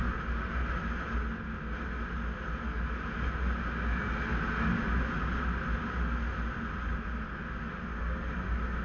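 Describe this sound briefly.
Snowmobile engine and track running under way.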